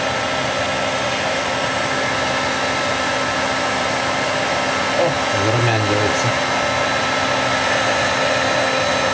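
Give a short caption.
Heat gun running steadily, blowing hot air onto deep-fried potato sticks to crisp them and blow off the excess oil: a steady rush of air with a motor whine.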